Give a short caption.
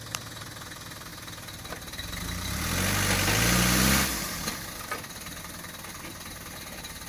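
Off-road 4x4's engine pulling through a deep muddy rut.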